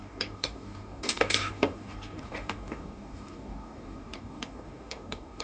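Ratchet of a torque wrench clicking in short, irregular runs as the high-pressure fuel pump bolts on a BMW N47 diesel engine are tightened, with a few light metal clinks.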